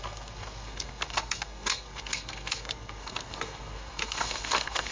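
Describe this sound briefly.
Sharp metal clicks and clacks from a folding metal-framed fishing chair being set up.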